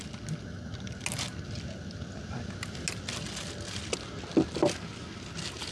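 A few sharp clicks and knocks, then two louder thumps close together about four and a half seconds in, over faint steady background noise: knocks from handling a catch in a small boat.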